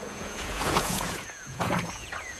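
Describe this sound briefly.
Forest elephants at a muddy salt lick: wet sloshing and splashing in mud and water, with a few louder noisy blasts.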